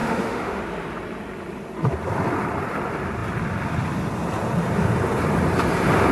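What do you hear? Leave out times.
Sea waves breaking and washing up a shingle beach.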